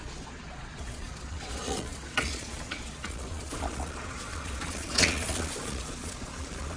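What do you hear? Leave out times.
Grass carp kebab sizzling on skewers over hot coals inside a tandoor, with several sharp clicks and knocks.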